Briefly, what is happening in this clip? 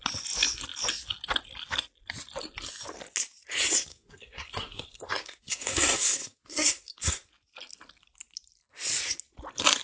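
Black bean noodles being eaten: several loud slurps as mouthfuls are drawn in, with wet chewing in between.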